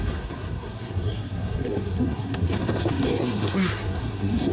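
Domestic pigeons cooing in a loft, low wavering coos that come and go. There is a brief flap of wings right at the start as a pigeon is let go.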